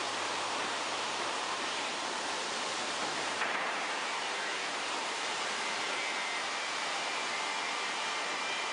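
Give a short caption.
Industrial wide-belt panel sanding machine running, a steady loud rushing noise of abrasive on board.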